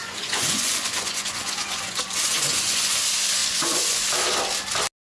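Aluminium foil crinkling and rustling as hands press and smooth it over the top of a biriyani pot to seal it, with a few sharper crumples. The sound breaks off abruptly near the end.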